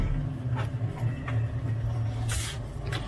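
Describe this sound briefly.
Vehicle engine idling steadily.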